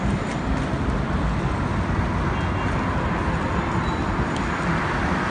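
Steady road traffic noise from a busy multi-lane avenue, a constant low rumble of cars and buses passing below.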